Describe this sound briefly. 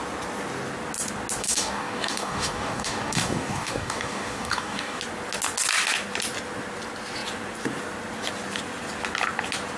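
Plastic and foil packaging crinkling and clicking as fingers peel the foil seal off a Kinder Joy egg's plastic shell and handle a small plastic toy wrapper, in irregular short crackles.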